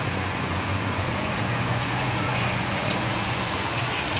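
Steady low engine hum from a large engine running nearby, under a constant noisy background.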